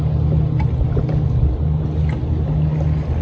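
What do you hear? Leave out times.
Steady low hum aboard a bass boat sitting on open water.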